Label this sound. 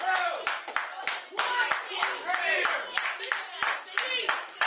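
crowd clapping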